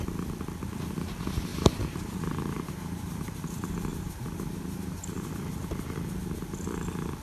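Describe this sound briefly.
Domestic cat purring softly and steadily while being stroked.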